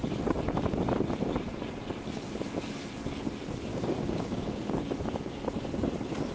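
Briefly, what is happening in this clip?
Loud, steady running noise of a longline fishing vessel's engine and deck machinery, with wind buffeting the microphone.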